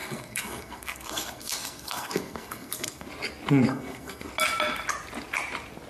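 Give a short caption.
Close-up eating sounds: biting and chewing meat off braised lamb ribs held in the hand, with many irregular wet mouth clicks and smacks and a few louder bites.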